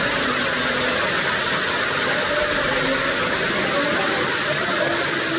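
Steady rush of a small waterfall splashing into a rock pool.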